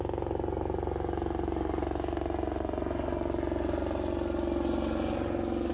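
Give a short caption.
Helicopter passing overhead, its engine and rotor sound falling in pitch as it goes by.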